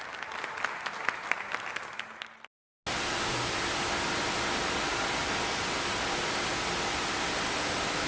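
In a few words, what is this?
applause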